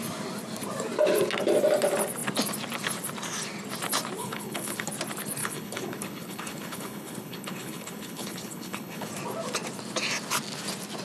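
Small clicks, scrapes and rubbing as a spin-on oil filter is handled and screwed on by hand to a tractor engine. The loudest moment is a short scrape with a brief squeak about one and a half seconds in.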